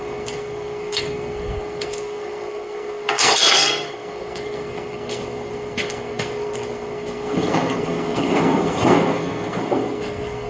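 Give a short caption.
Square steel bars clanking against each other and the forge as they are shifted about in the fire.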